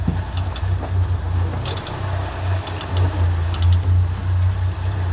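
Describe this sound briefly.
Boat engines running steadily underway, a strong low hum, with water rushing past the hull and wind noise. Short high ticks come now and then.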